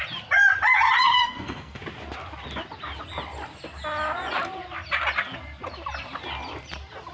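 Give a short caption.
Free-ranging chickens clucking throughout, with a rooster crowing.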